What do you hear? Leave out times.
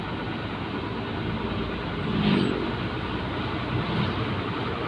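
Truck engine and road noise heard from inside the cab while driving.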